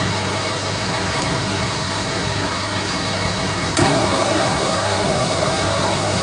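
Automatic embossing press humming steadily. About four seconds in a sharp click sounds as it is started with its two-hand buttons, followed by a steady whine as the upper platen comes down onto the fabric.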